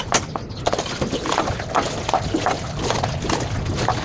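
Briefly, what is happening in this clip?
Chef's knife slicing a green bell pepper into strips on a cutting board.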